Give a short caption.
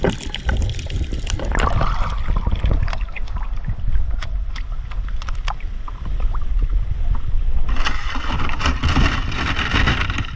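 Water noise picked up by a spearfisher's action camera: a muffled rush and rumble of water with scattered knocks and clicks.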